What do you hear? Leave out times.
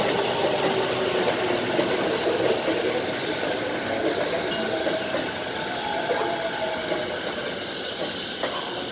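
JR East E233-1000 series electric train pulling in, its wheels running loudly on the rails.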